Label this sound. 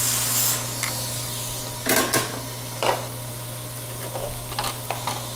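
hot air station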